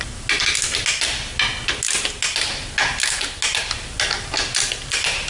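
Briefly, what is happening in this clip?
Inch-pound torque wrench ratcheting and clicking in quick runs of sharp clicks as the valve-body bolts of a Subaru Lineartronic CVT are rechecked to about 90 inch-pounds.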